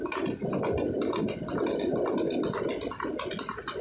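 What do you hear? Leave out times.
Marwari horse's hooves clattering on an asphalt road at a fast gait, a rapid, uneven run of sharp hoofbeats, over a steady rushing noise.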